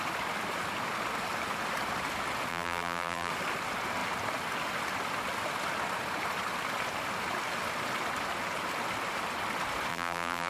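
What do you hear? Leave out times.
Clear stream water spilling in a small cascade over a log into a shallow pool, a steady splashing rush that does not change.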